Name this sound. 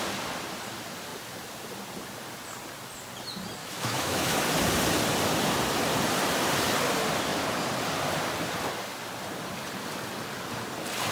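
ocean waves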